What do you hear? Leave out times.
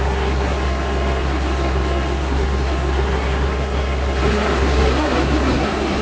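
Engine crusher running with a loud, steady mechanical drone.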